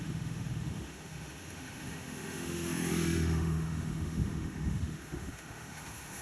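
Road traffic on a wet road: a motor vehicle's engine hums and its tyres hiss on the wet surface, growing loudest as it passes about three seconds in, then fading.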